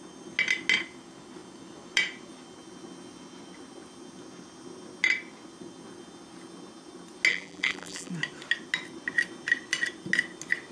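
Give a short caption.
Kitchen utensils clinking and scraping against dishes.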